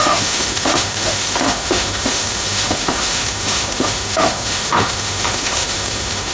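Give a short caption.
A spatula stirring and scraping flaked fish and onions in a nonstick frying pan over a steady sizzle of frying, with scattered knocks of the spatula against the pan.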